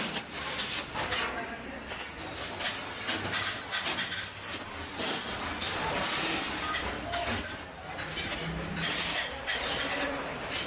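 Steel wire cage parts clinking and clattering as they are handled and set down on a steel worktable: irregular metallic knocks over a steady background noise.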